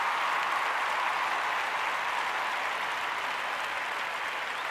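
Crowd applauding, dense and steady, slowly easing off through the last few seconds.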